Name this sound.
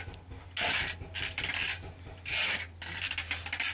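shovel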